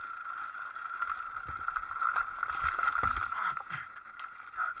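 Enduro motorcycle going down on a forest trail: the engine runs over a steady high whine, then heavy thumps and jolts as the bike and rider fall into the leaves about two to three seconds in.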